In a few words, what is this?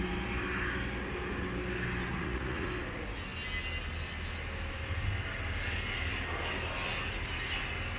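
engine rumble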